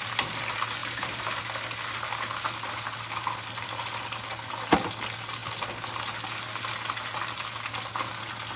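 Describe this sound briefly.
Chicken deep-frying in hot oil in a wire fry basket: a steady sizzling hiss. A few sharp clicks come from metal tongs knocking against the basket.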